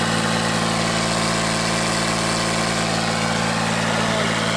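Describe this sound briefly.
Allis-Chalmers 5050's Fiat-built three-cylinder diesel engine running steadily at raised throttle.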